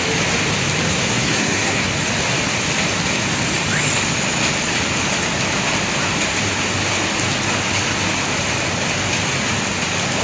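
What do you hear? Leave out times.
Heavy tropical rain falling as a steady hiss, with traffic on the wet road underneath in the first part.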